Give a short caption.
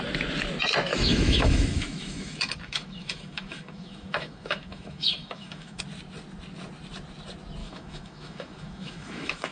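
Metal hand tools clinking and knocking against a motorcycle's aluminium footrest bracket as it is bolted to the frame.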